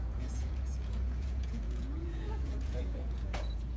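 Indistinct voices of people talking quietly, over a steady low hum that runs throughout; a couple of faint clicks near the end.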